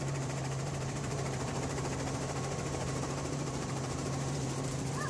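Light helicopter's engine and rotor running steadily on the ground, heard from inside the cabin as a loud, even hum.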